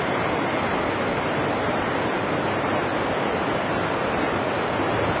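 Two-car diesel railcar train running close by, a loud steady rush of engine and wheel noise, with a low steady hum joining in near the end.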